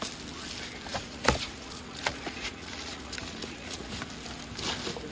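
Cookware being handled: a few sharp knocks and clacks, the loudest about one and a half seconds in, over a steady background hum.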